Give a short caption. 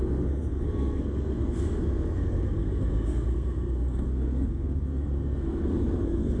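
Diesel semi-truck engines rumbling as big rigs roll slowly past.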